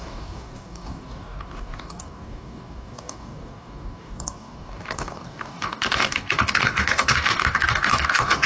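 Typing on a computer keyboard: a few faint scattered clicks at first, then rapid keystrokes from about two-thirds of the way through.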